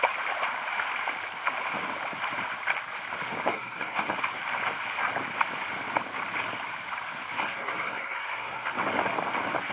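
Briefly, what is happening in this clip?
Water churning and splashing from a swimmer's front-crawl kicks and arm strokes, picked up by an underwater camera: a steady rush of bubbles and turbulence with many small, sharp splashes scattered through it.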